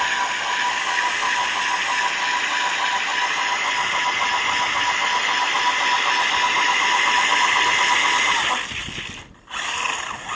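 Small electric motor whining at a steady pitch over a loud hiss of running noise, then cutting off sharply about eight and a half seconds in. A short burst of noise follows.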